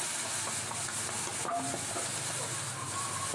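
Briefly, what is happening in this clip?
Red-hot forged steel hammer head being quenched in water, held in tongs: a steady sizzling hiss of boiling water and steam with occasional small pops.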